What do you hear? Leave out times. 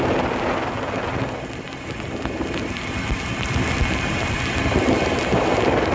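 Helicopter engine and rotor noise heard from aboard the aircraft, with wind on the microphone.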